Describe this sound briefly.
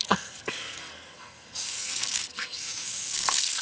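Water hissing from a garden hose spray nozzle and splashing as an Australian Cattle Dog bites and snaps at the jet, with quick wet splats and clicks throughout.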